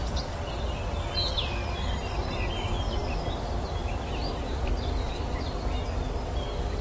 Soundscapes > Nature
A field recording at Blithfield Reservoir, Staffordshire. Morning time.